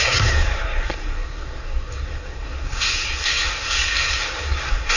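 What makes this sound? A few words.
airsoft rifle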